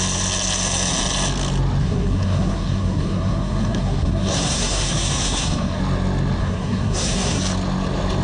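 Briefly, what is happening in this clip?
Boat outboard motor running steadily at low speed.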